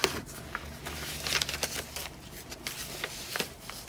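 Paper and card rustling and crinkling in short, scattered bursts with light taps: the pages and tucked-in journaling cards of a handmade junk journal being handled and turned.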